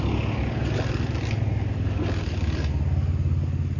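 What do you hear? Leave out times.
Small motorcycle engine running.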